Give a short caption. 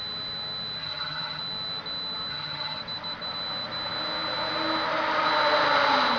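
A steady high-pitched whine over a low steady hum.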